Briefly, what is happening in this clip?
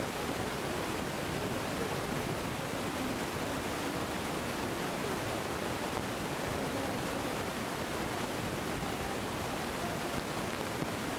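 Steady, even hiss that holds level throughout, with no fireworks bursts or bangs.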